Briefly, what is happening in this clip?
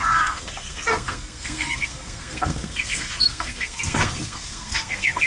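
A flock of young ducks peeping while they feed, faint short high calls in quick runs of three or four.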